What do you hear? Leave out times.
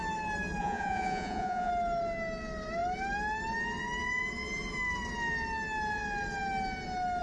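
Fire engine siren wailing, heard from inside the cab.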